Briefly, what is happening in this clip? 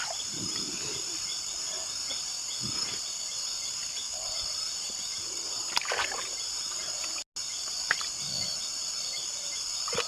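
Night insects chirring in a steady, continuous high chorus, with scattered small splashes and scrapes as a hand gropes in a flooded crab hole in the creek bank.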